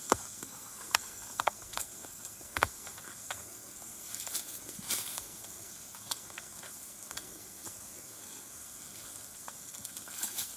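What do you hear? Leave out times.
Scattered clicks, taps and rustles of snake tongs and a plastic snake tube being worked among rocks and brush.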